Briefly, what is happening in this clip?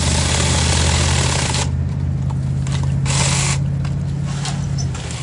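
Taranzy mini cordless chainsaw running while cutting small tree branches, a steady low motor hum.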